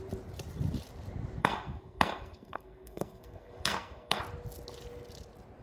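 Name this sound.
hammer on stone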